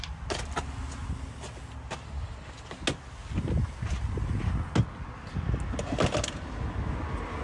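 Plastic interior dash trim being handled and pried off, giving scattered sharp clicks and knocks, the loudest about four and a half and six seconds in, over a low steady rumble.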